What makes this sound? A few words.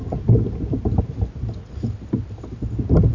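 kayak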